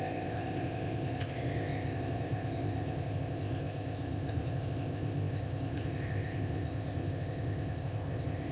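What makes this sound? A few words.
hum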